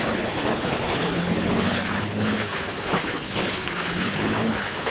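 Pickup truck engine running and revving through a muddy dirt track; its pitch rises and falls a few times as the throttle is worked, over a steady rushing noise.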